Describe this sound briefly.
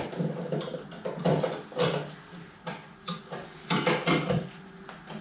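Spanner and steel pannier-frame fittings clinking and knocking at irregular intervals as a bracket is bolted onto a motorcycle's pannier rack, with a faint steady low hum underneath.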